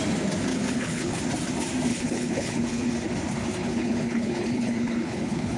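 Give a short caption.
Bangladesh Railway diesel locomotive and its long rake of passenger coaches passing close by.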